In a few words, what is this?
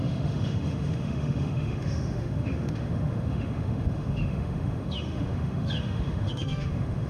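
birds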